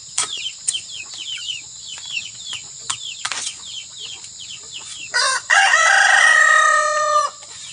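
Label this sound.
rooster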